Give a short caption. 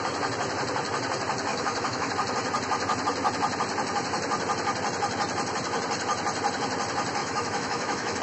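Wire nail making machine running at speed, with its flywheel spinning: a loud, steady, fast mechanical clatter from the machine's repeated strokes as it cuts and heads nails from coiled wire.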